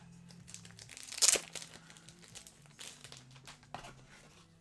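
Plastic card-pack wrapping crinkling and rustling as it is handled, with one loud, sharp crackle about a second in and a smaller one about two and a half seconds in.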